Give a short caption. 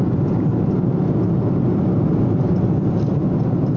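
Steady low rushing cabin noise of a jet airliner in flight, engine and airflow noise heard from inside the cabin.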